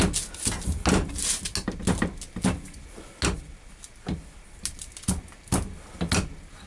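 Irregular sharp clicks and knocks of hand tools and small metal parts being picked up and set down on a workbench.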